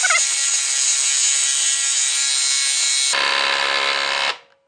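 Bosch Freak cordless impact driver hammering steadily as it drives a 1/2-inch by 8-inch lag screw into a wood block, stopping about four and a half seconds in.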